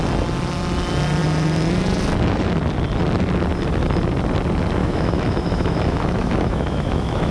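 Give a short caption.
Multirotor drone's motors and propellers whining steadily, heard from its own on-board camera.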